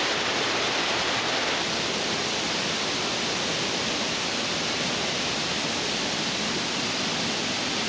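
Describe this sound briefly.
Steady rush of running water.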